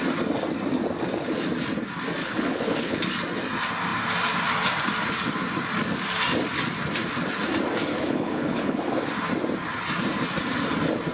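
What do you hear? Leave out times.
A New Holland 8360 tractor's diesel engine runs steadily under load while its side-arm flail hedge cutter chops through hedge branches.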